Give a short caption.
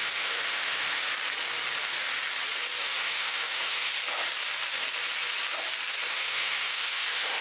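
Chopped tomatoes, onions and dried red chillies sizzling in a nonstick frying pan while a spatula stirs them, with a few soft scrapes.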